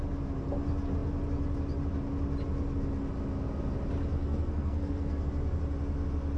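Ponsse Buffalo forwarder's diesel engine running steadily, heard from inside the cab: a low rumble with a steady hum held above it.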